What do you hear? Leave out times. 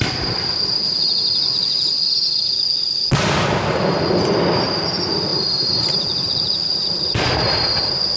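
Aerial fireworks shells bursting.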